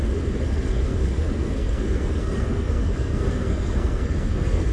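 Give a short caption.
1987 Chevrolet Caprice cruising at highway speed: a steady low engine and road drone heard from inside the cabin.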